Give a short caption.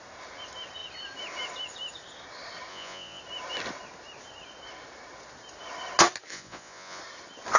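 A compound bow shot at a wild turkey gobbler.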